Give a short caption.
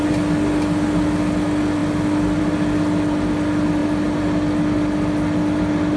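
Samsung eco bubble front-loading washing machine in a high-speed spin: the drum runs really loud and steady with a constant hum.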